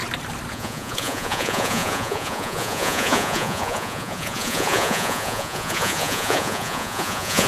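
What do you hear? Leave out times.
Water noise that swells and fades several times over a steady low hum.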